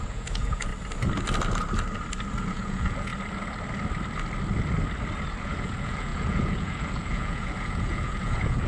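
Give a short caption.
Wind buffeting a handlebar-mounted camera's microphone while cycling, with a steady faint whine underneath.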